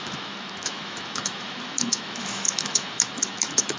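Typing on a computer keyboard: a few scattered key clicks at first, then a quick run of keystrokes in the second half.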